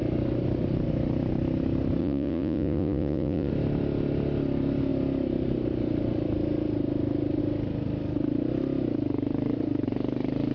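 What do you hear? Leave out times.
Dual-sport motorcycle engine running at a steady riding speed on a dirt trail.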